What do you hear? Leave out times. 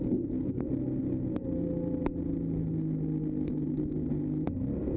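Jet boat's engine running hard, its pitch shifting up and down with the throttle through the bends, with a few short sharp ticks.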